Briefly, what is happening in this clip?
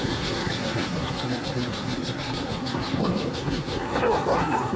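Rose-ringed parakeet making soft, low chattering mumbles in short clusters.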